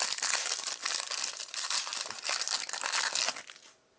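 Foil wrapper of a Panini Prizm trading-card pack crinkling and tearing as the pack is ripped open by hand, stopping about three and a half seconds in.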